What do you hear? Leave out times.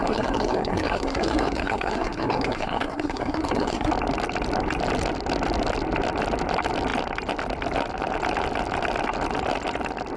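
Trek Roscoe 7 hardtail mountain bike with 2.8-inch tyres rolling over a dry, rough dirt trail: a steady crunch of tyres on dirt and grit with constant rattling and clatter from the bike over bumps.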